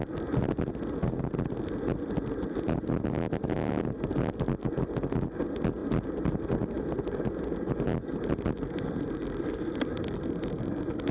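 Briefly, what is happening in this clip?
Wind rushing over the microphone of a camera mounted on a moving road bike, with steady road noise and frequent small knocks and rattles.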